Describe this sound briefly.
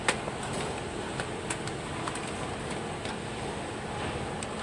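Steady hum of a doypack coffee-bean packing machine running.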